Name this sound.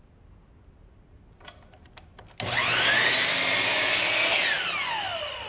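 miter saw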